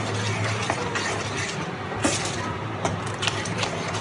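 Spatula stirring tomato purée and masala in a kadai, with soft scrapes and a few light clinks against the pan, over a steady low hum.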